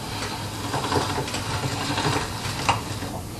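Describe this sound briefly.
Hand-cranked pasta machine turned with its linguine cutting attachment fitted, its gears and cutter rollers giving quiet, uneven ticks and clicks.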